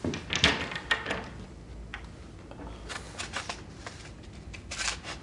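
Sheets of paper rustling as pages are turned and leafed through, in several short bursts.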